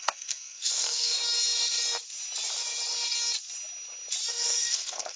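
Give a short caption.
Jigsaw cutting a patch piece out of thin sheet steel in short runs: a few clicks and knocks as the work is set up.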